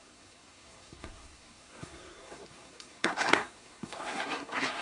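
Hands moving a small iPod Shuffle, its earphones and plastic packaging about on a desk: irregular rustles and scrapes. They are faint at first and grow louder, with a sudden sharp scrape a little after three seconds.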